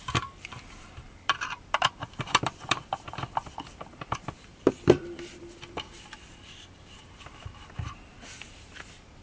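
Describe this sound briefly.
Handling noise from an AMT D2 guitar pedal's metal enclosure being closed up and turned over by hand.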